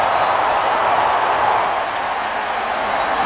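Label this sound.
crowd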